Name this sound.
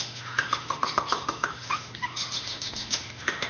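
puppy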